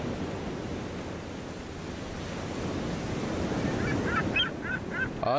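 Sea surf washing steadily, with a few short bird cries near the end.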